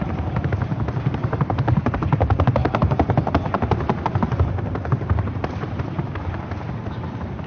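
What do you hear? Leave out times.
Hooves of a Colombian Paso Fino horse on a wooden sounding board (pista sonora): the rapid, even four-beat strikes of the paso fino gait.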